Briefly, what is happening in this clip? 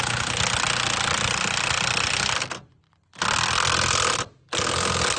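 DeWalt cordless impact wrench hammering a fastener in bursts.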